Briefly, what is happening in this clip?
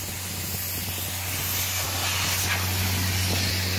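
Air blower blowing dust and chaff off a combine: a loud rushing hiss that swells and eases as the air is moved around, over a steady low engine hum.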